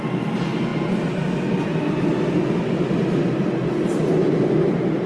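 Xi'an Metro Line 2 subway train pulling out of an underground station behind platform screen doors: a steady rumble of the cars rolling past, building to its loudest about four to five seconds in as the last car goes by.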